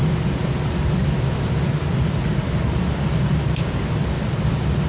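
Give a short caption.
Steady low rumble of a building ventilation system running.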